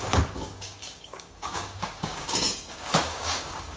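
Things being lifted out of a cardboard box: a few sharp knocks and bumps, right at the start and again about three seconds in, with rustling in between.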